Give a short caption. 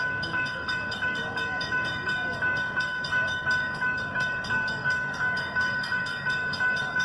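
MI railroad crossing bell ringing continuously in evenly repeated strokes.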